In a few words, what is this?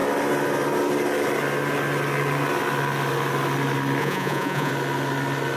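pressure washer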